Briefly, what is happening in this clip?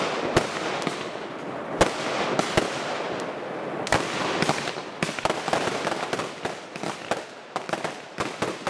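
Fireworks display: a dense, unbroken barrage of aerial shell bursts.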